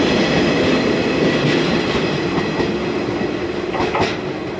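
Yellow JR West 115 series electric train pulling away, its running noise fading, with wheels clacking over rail joints in pairs.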